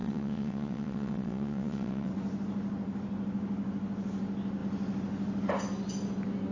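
A single sharp metallic clink about five and a half seconds in, with a brief ring, as a gold-plated silver necklace with coin pendants is handled. A steady low hum runs underneath.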